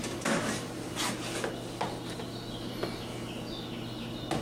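Spatula knocking against a glazed ceramic bowl as whipped egg whites are scooped in and mixed into pancake batter. A handful of sharp clicks, the loudest about half a second in, over a faint high wavering tone.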